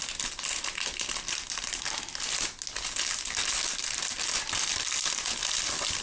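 Clear plastic wrap around a rolled canvas crinkling and crackling irregularly as hands grip and handle it.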